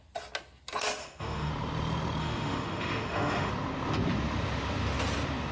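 A few clicks and a sharp plastic knock from a toy truck being handled, then a heavy dump truck's diesel engine running steadily from about one and a half seconds in as the truck tips its load.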